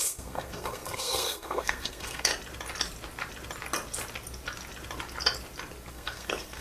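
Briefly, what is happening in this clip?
Close-up eating sounds of spicy bibim noodles: slurping and chewing, with many small clicks of chopsticks and a spoon against a bowl. A steady low hum runs underneath.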